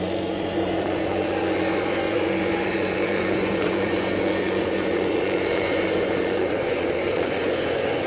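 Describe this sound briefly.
Quad bike (ATV) engine running steadily under way, over a rushing noise of wind and road.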